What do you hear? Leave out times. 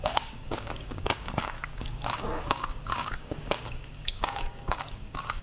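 Close-miked chewing of frozen passion fruit ice, a steady run of many quick, sharp crunches as the ice breaks between the teeth.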